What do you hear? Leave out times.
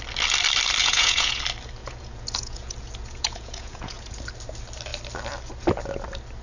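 A person drinking from a plastic tumbler.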